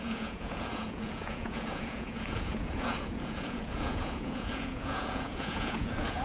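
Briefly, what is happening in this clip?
Hardtail mountain bike rolling fast down a rough dirt trail: tyre noise with a dense, irregular rattle of chain and frame knocking over roots and bumps, over a low rumble.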